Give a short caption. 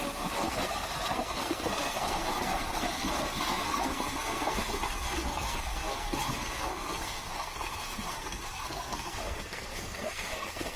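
Steady sloshing and splashing of water and mud as a pair of bullocks wade through a flooded paddy field, dragging a levelling board behind them.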